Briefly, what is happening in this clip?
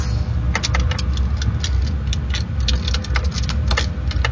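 Small plastic clicks from a clip-on battery fan's angle-adjustment joint as its head is tilted and turned by hand.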